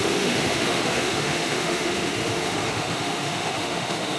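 Electric food processor motor running, grinding dry rolled oats in its bowl: a loud, steady whirring.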